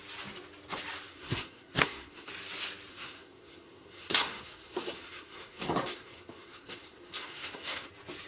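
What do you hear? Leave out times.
Extruded polystyrene foam insulation boards being handled and laid on a floor: irregular knocks and taps as boards are set down and butted together.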